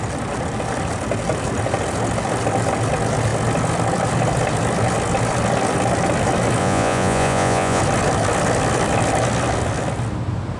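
Bicycle wheels and drive shaft of a pedal-powered tennis ball launcher spinning: a steady mechanical whir with dense rapid ticking. It grows louder over several seconds and falls away near the end.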